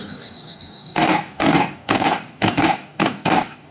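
Canon EOS 5D Mark II DSLR firing a five-shot HDR bracket from Magic Lantern: a high, rapid self-timer beeping stops about a second in, then the mirror and shutter clack through a quick run of exposures over the next two and a half seconds.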